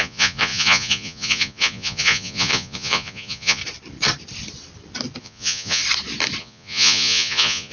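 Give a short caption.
Paper stickers being peeled off a sticker sheet's backing while the sheet is handled, in short, irregular crackling and rustling spurts with pauses between them.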